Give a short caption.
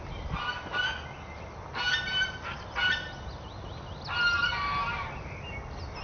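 Birds honking.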